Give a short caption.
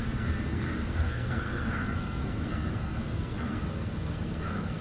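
A bird calling over and over in a run of short calls, with a steady low rumble underneath.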